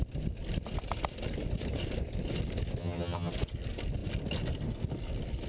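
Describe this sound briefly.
A mountain bike running fast down a loose dirt and gravel trail: a steady rushing noise of wind on the microphone and tyres on gravel, with frequent knocks and rattles as the bike clatters over bumps.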